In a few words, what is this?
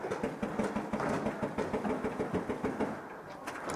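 paintball marker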